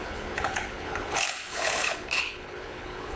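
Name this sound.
power tool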